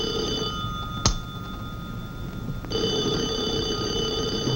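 Telephone ringing: one ring stops about a second in, a single sharp click follows, and a second ring lasting about two seconds comes near the end.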